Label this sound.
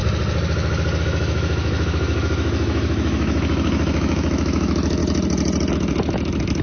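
motorcycle engine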